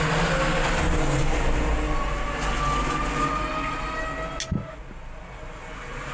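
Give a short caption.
Rustling handling noise with a faint rising tone behind it.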